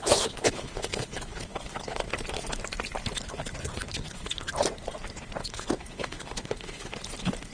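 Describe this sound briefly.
Close-miked eating sounds: a person chewing, with irregular wet mouth clicks and smacks, a few louder than the rest.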